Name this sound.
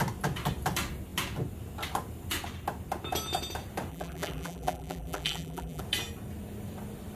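hammer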